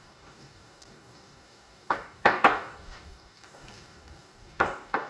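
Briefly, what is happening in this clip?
Kitchen knife cutting raw boneless chicken on a plastic cutting board.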